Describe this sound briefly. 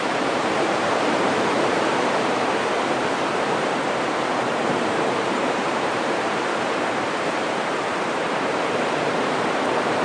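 Surf washing onto a flat sandy beach.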